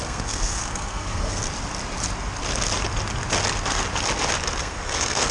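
Plastic bags and packaging rustling and crinkling as they are handled, busiest in the second half, over a steady low rumble.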